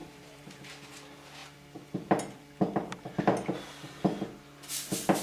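Metal tools and fittings clinking and knocking on a wooden workbench as they are handled, several sharp knocks from about two seconds in. A rushing hiss starts near the end.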